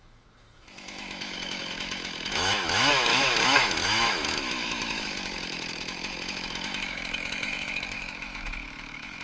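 Chainsaw cutting into a pine trunk: it starts about half a second in, revs up and down several times, then runs steadily through the cut and stops shortly before the end.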